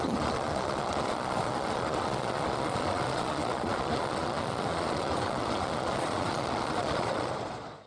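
River water rushing steadily over a weir-like run of bridge posts, with a brief thump just after the start; the sound fades out near the end.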